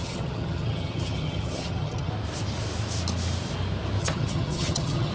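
A steady low background hum, with the faint scuffing of feet and paws on a tiled floor. There are a couple of sharper scuffs about four seconds in.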